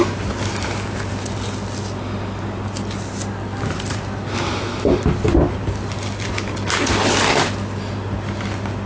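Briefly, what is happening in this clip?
Clear plastic shrink-wrap crinkling and tearing in short bursts as it is peeled off a cardboard box set by gloved hands, with several sharp knocks from the box being handled.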